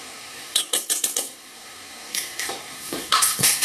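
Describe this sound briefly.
Kitchen clatter of utensils and dishes: scattered knocks and clinks.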